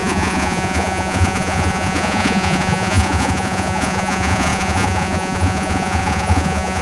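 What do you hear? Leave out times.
Malkit self-propelled combine harvester working in paddy: its engine and threshing machinery give a steady, loud drone with a strong low hum.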